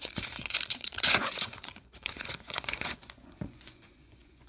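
A baseball card pack's wrapper being torn open, crinkling and tearing for about two seconds, loudest a little over a second in. A few short soft clicks follow as the cards are handled.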